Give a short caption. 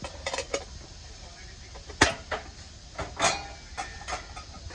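Metal kitchenware knocking and clinking as pieces are handled and set down: a string of irregular short, sharp knocks with brief ringing.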